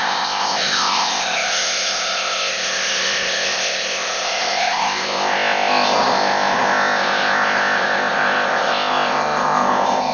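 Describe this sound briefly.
Cox .049 two-stroke glow engine of a 1973 Cox Ski-Doo model snowmobile running flat out, a steady high-pitched buzz.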